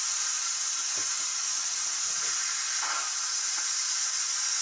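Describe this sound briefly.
Sofrito of peppers, onion, garlic and tomato sauce sizzling steadily as it fries in oil in a pot over high heat.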